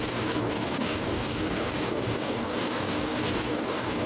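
Plastic-gloved hand mixing raw chicken pieces into a yogurt and spice marinade in a glass bowl: soft, steady squishing and rubbing of the glove and wet meat.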